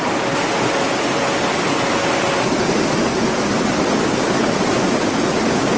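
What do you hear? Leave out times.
Steady rush of wind and engine noise in the cargo hold of an HC-130 Hercules in flight with its rear ramp open, from the slipstream and its four turboprop engines. A few faint steady engine tones run through the noise.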